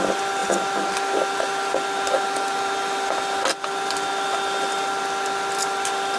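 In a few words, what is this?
screwdriver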